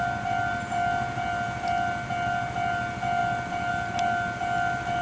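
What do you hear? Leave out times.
Japanese railway level-crossing alarm bell ringing with the barriers down, warning that a train is coming.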